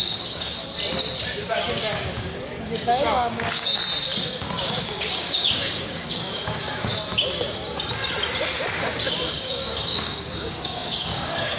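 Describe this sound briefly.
Basketball game play in a gymnasium: a ball bouncing on the hardwood court with repeated sharp knocks, sneakers giving short high squeaks, and indistinct voices of players and spectators, all echoing in the large hall.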